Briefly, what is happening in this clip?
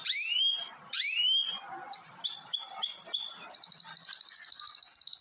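Loud, dense songbird chorus: overlapping warbles, trills and chirps.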